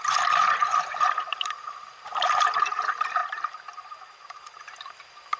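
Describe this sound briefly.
Scuba diver breathing through a regulator underwater.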